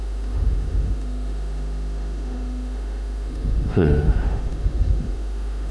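Steady electrical mains hum in the sound system, with a short vocal sound with falling pitch about four seconds in.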